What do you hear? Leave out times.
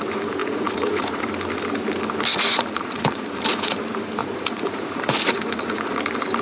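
Near-quiet room with a few faint, sharp crackles as a cheese-filled bread roll is torn apart and squeezed by hand.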